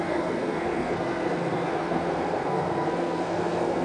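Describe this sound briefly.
Steady, even drone of a large, busy exhibition hall, with 1/14-scale radio-controlled model trucks running along the layout.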